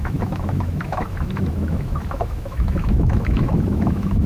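Sea water lapping and splashing against a small outrigger boat's hull, with low wind rumble on the microphone and a steady low hum underneath.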